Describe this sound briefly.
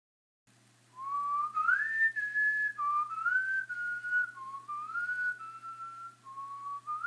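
A person whistling a slow tune in five phrases, each sliding up into a held note, the last note held long, over a steady low hum.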